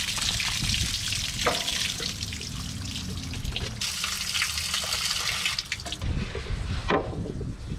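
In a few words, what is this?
pouring water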